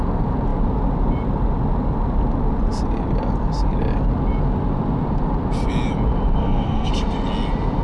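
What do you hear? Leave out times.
Steady road and engine noise heard inside a car's cabin while it drives at highway speed, a constant low rumble with a few brief clicks.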